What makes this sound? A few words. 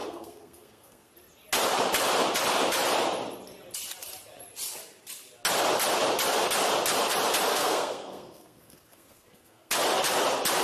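handgun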